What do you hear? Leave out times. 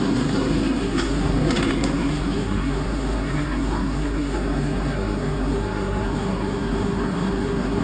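Krups Nescafé Dolce Gusto capsule coffee machine's vibratory pump humming steadily as it forces hot water through an espresso capsule, brewing into the cup.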